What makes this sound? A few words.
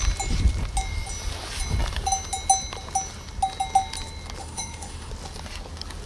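sheep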